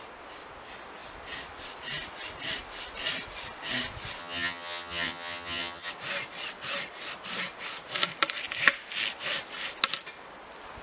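Long-bladed Silky hand saw cutting through a log with regular strokes, about two a second, with a few sharper cracks near the end as the cut goes through.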